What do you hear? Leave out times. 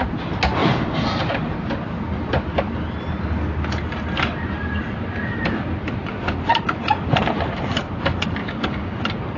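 Scattered light clicks, ticks and rustles of a USB charging cable and plastic console parts being handled and tucked in beside a car's centre armrest.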